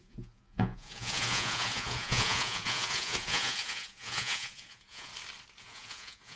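Crumpled packing paper being pulled out and scrunched up by hand: a dense crackling rustle, loudest in the first few seconds and then quieter, with one sharp knock about a second in.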